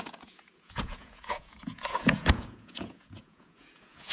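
Several short knocks and clicks, bunched between about a half and two seconds in and once more near the end, from hands handling the ATV's plastic rear storage compartment.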